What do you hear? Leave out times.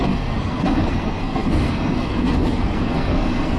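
KiHa 32 single-car diesel railcar running along the track, heard from inside.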